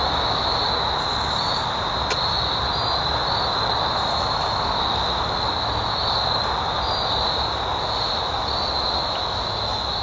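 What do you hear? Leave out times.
Steady high-pitched insect chorus, crickets trilling without a break, over a faint hiss of woodland air.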